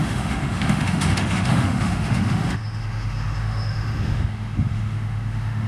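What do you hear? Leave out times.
Zetor Crystal 10145 tractor's diesel engine running close up as it drives past pulling a silage trailer.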